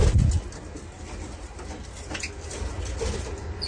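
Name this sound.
bird wings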